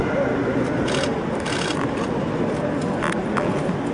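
Indistinct chatter of several voices, with a few short scraping or rustling noises about a second in, near two seconds and just after three seconds.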